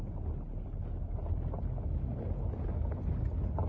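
Steady low rumble of wind buffeting the microphone outdoors.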